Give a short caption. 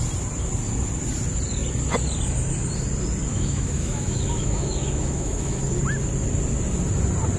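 Outdoor field ambience dominated by a steady, high-pitched insect drone.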